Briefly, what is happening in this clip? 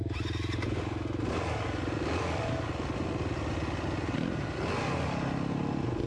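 Enduro dirt-bike engine heard close up from the rider's own bike.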